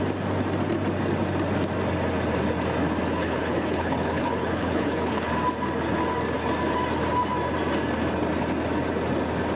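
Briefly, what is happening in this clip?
Small amusement-park ride train running: a steady rumble of its motor and wheels on the track, heard from inside an open passenger car.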